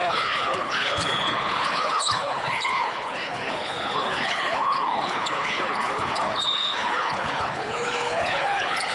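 Indoor volleyball play: court shoes squeaking and the ball being struck, over the voices and calls of players and spectators, echoing in a large hall.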